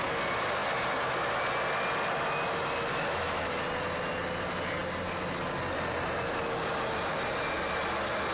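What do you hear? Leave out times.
Single-engine propeller plane's engine and propeller running steadily, heard from inside the cockpit while the plane rolls on the airstrip after landing, with a high whine over the engine.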